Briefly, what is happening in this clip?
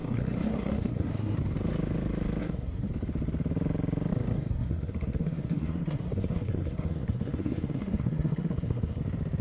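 Dirt bike engine heard from the rider's helmet, revving up and falling back over and over as it is ridden hard and shifted along a dirt trail.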